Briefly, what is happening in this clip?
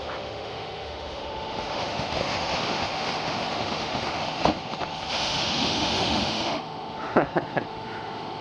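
Small ground firework hissing as it burns and spews smoke.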